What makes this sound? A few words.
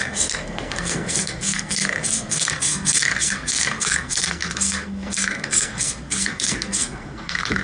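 spray paint can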